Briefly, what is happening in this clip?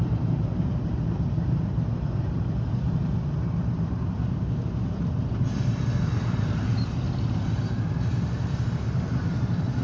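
Diesel freight train passing.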